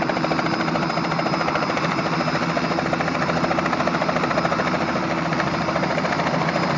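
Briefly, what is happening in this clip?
Robinson R66 helicopter's Rolls-Royce RR300 turboshaft engine whining steadily over loud rotor noise as it comes in and hovers low to land.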